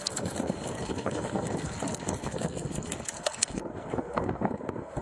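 Water pouring and trickling from a plastic container into a plastic measuring jug.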